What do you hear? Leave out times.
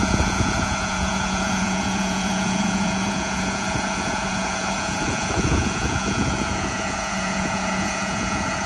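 International 7400 truck's diesel engine running at a steady speed, a constant drone with a strong low hum.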